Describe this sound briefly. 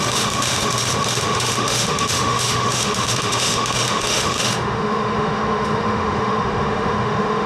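MIG welding arc crackling as rebar is tacked onto quarter-inch steel U-channel, over a steady hum. Two runs of welding.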